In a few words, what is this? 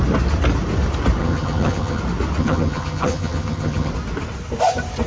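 train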